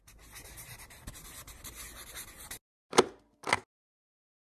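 A pen scratching across paper, as in handwriting, for about two and a half seconds, then two short, louder strokes about half a second apart. A bright chime starts right at the end.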